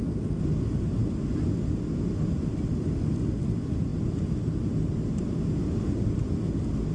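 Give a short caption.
Cabin noise inside a Boeing 737 Next Generation airliner descending on final approach: a steady, low rumble of engines and airflow.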